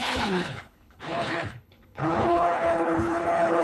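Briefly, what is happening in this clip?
Hand-held immersion blender puréeing avocado, tomato, onion and herbs for guacamole in a glass bowl.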